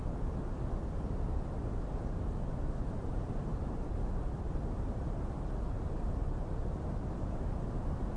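Wind buffeting the microphone: a steady, loud low rumble with no distinct sounds in it.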